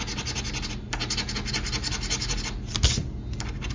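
A coin scratching the coating off a scratch-off lottery ticket in rapid back-and-forth strokes. There is a short break about a second in and one louder stroke near three seconds.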